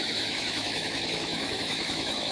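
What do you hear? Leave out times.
Helicopter running on the ground: a steady, loud, high turbine whine over the even, rapid beat of the turning rotor.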